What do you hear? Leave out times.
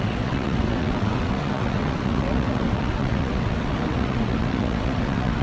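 Steady room noise: a continuous even hiss with a low steady hum underneath, and no ball strikes.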